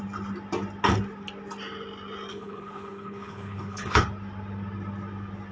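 Steady low machinery hum of a tanker ship heard inside a crew cabin, with two sharp knocks, about half a second in and about three and a half seconds in.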